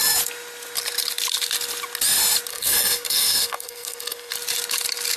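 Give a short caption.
Cordless electric screwdriver running in short bursts to back out screws, mixed with irregular clicks, knocks and scrapes of a hard plastic appliance case being handled and pried apart.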